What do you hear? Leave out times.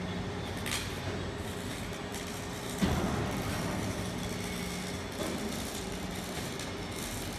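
Electric gear motors of a one-ton tilt-and-turn welding positioner running as the table tilts back to level and turns, a steady mechanical hum.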